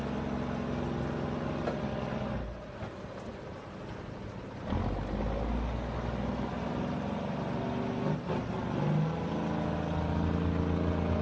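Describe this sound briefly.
Heavy diesel engines working under load.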